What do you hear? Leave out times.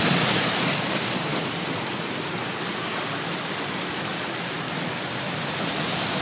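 Storm water rushing and churning into a catch basin under a steel grate: a steady, loud rush of falling, splashing water. It is the roof's held rain water suddenly draining through a freshly thawed, previously frozen underground rain leader.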